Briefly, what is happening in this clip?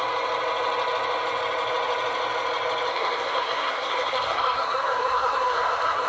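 HO scale model train running slowly: a CSX diesel locomotive pulling gondolas of scrap, giving a steady engine-like hum with a high steady whine.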